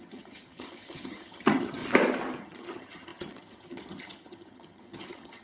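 Silver metal chain strap of a handbag being pulled out and handled: a few light clinks and knocks, the loudest about two seconds in, with soft rustling and small ticks between.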